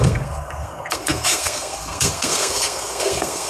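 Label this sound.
car interior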